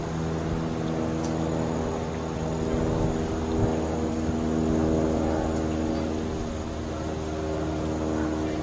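Steady low hum of a running engine, even and unchanging, with a few faint ticks.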